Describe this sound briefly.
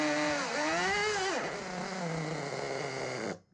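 Small nitro (glow-fuel two-stroke) model engine of an RC snowmobile running at a steady idle.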